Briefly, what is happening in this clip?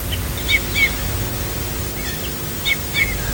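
A small bird calling.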